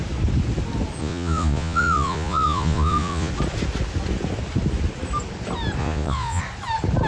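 Chocolate Labrador puppies whimpering in short rising-and-falling whines, a run of four about one and a half seconds in and a few more near the end, over the scuffling of paws on a quilt. They are being weaned and are whining as they chase their mother, who won't let them nurse.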